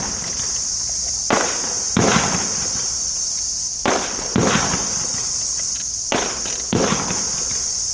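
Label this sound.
fireworks cake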